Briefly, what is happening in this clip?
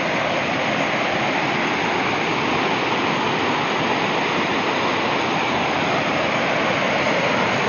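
Waterfall: fast white water pouring over rock close to the microphone, a loud, steady rush of water.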